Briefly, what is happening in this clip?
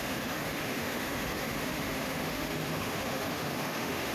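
Heavy rain falling with wind.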